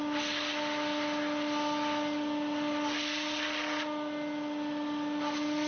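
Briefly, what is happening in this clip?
Household vacuum cleaner running with a steady motor whine.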